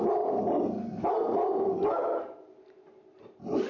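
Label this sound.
dog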